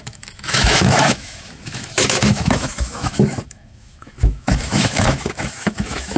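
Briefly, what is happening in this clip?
Packing tape being ripped off a cardboard shipping box and the cardboard flaps pulled open, in several short bouts of tearing and scraping.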